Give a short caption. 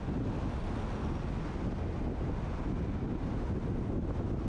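Steady wind and road noise from a Ford Freestyle diesel driving at speed on a concrete highway.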